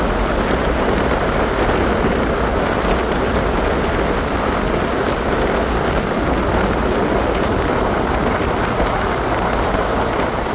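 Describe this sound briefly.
Regal motorboat running at speed: a steady, loud mix of engine, rushing water from the wake and heavy wind buffeting the microphone.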